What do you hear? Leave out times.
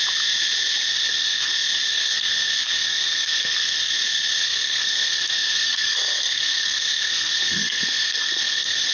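Steady high-pitched chorus of calling insects that holds the same two high pitches without a break.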